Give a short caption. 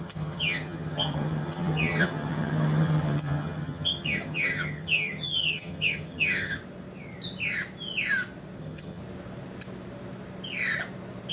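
Female green-winged saltator calling.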